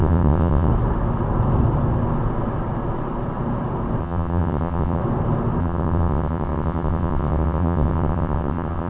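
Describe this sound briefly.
Steady road and engine noise inside a moving car.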